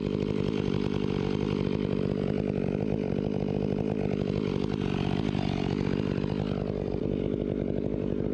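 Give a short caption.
A chainsaw, the Stihl 500i, cutting through a thick cedar trunk at full throttle, its pitch sagging and recovering a few times as the bar loads in the cut.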